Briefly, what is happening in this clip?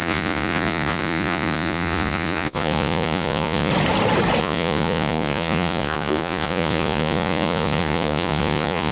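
Shallow garden stream running over rocks.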